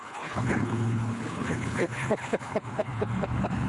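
Lifted pickup truck's engine running steadily with a low drone that comes in about half a second in. Short bursts of voices and laughter sound over it.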